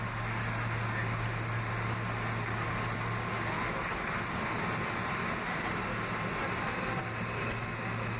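Interior noise of an R160 subway car running on the line: a steady rumble and rush of wheels on rail, with a low hum that drops out for a few seconds midway and then returns.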